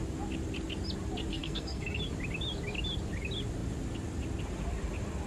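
Small birds chirping in quick runs of short, rising and falling notes, thickest in the middle, over a steady low rumble.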